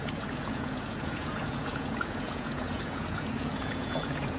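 Thin paneer gravy simmering in a steel pan, bubbling steadily, over a low steady hum.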